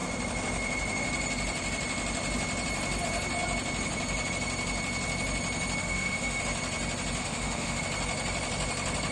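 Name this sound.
crane engine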